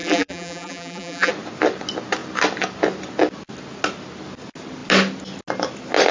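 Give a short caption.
Close-up biting and chewing of a lump of purple chalk paste.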